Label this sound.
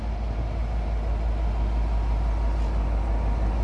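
diesel locomotive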